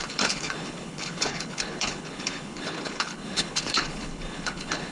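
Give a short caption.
Irregular sharp metallic clicks and clinks of a climber's crampons on the rungs of an aluminium ladder and the carabiners hanging from his harness, as he steps across a crevasse.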